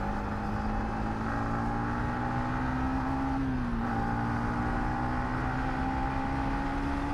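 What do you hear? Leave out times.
Yamaha MT-15's 155 cc single-cylinder engine on its stock exhaust, pulling steadily in third gear.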